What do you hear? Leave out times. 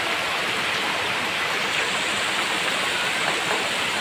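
Heavy rain falling steadily, a constant hiss, with rainwater running off across the muddy ground.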